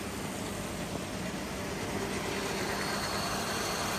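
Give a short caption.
John Deere 450M round baler running empty off a tractor's PTO, its pickup, rotor and drive turning steadily over the tractor engine's steady running.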